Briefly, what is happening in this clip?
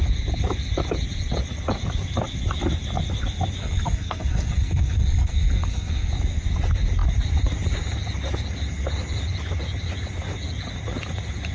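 Night insects, crickets, trilling steadily in a high register, over a steady low rumble.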